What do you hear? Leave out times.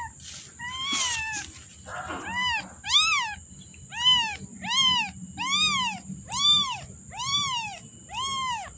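A newborn kitten, about six days old, mewing over and over.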